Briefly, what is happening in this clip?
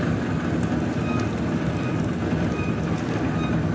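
Boiling water being poured into a simmering pot of herbal chicken soup: a steady rushing and splashing.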